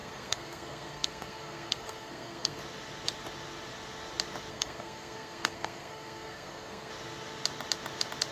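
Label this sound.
oscilloscope button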